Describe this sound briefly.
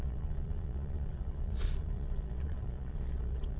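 Steady low idling drone of a diesel engine, heard inside a semi truck's cab, with an even hum over it. Scattered small clicks and slurps of a fork in a paper cup of instant noodles being eaten.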